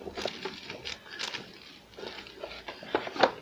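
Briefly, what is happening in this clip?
Clear plastic bag crinkling and rustling as an electric demolition breaker wrapped in it is lifted and handled in its moulded plastic carry case, with a few sharp clicks and knocks later on.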